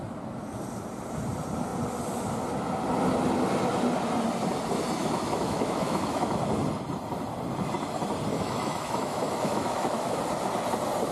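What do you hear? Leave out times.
A container freight train passing on the next track, its wheels running and clattering over the rails.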